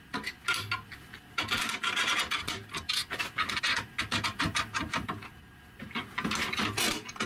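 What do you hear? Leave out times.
Steel parts and sheet steel handled on a steel workbench: clinks, knocks and scraping of metal on metal, coming and going in short bursts of handling.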